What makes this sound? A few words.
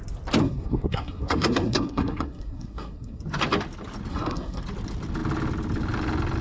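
outboard motor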